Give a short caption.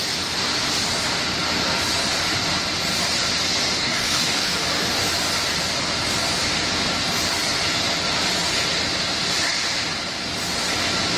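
Steady, loud din of toilet-paper and kitchen-towel converting machinery running: a constant high hiss over a low hum.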